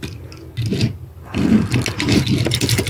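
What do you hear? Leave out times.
Scattered light clicks and clacks of a die-cast toy dump trailer being handled.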